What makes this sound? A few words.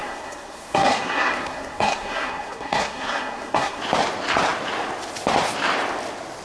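people talking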